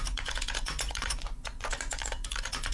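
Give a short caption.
Typing on a 1970 Micro Switch 53RW4-1 keyboard with magnetic reed switches, on a bare board without a case: a fast, dense stream of key clicks.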